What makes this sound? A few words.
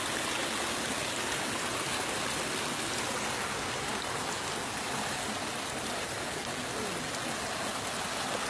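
river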